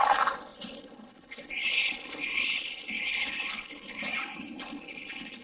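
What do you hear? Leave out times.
Insects chirring steadily in a fast, high-pitched pulse.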